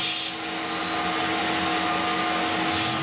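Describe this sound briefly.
CNC milling machine cutting a pine block with an end mill. The spindle runs with a steady tone.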